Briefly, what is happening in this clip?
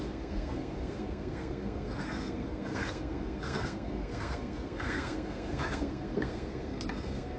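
A wide-tooth comb drawn again and again through wet, permed hair in short, soft, scratchy strokes, coming irregularly.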